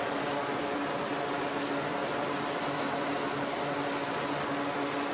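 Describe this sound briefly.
E-2 Hawkeye's twin turboprop engines running steadily on the flight deck, a loud propeller drone made of several steady tones over a broad hiss.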